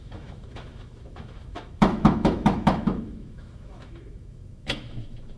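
Knocking on an apartment door: a quick run of about six sharp knocks about one and a half seconds in, after faint footsteps. A single sharp click follows near the end.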